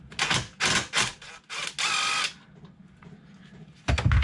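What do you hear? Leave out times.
Tools and bolts clicking and knocking as a motorcycle's radiator mounting bolts are undone.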